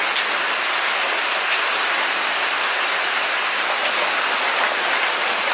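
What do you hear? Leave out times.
Steady rain falling, with scattered drops ticking.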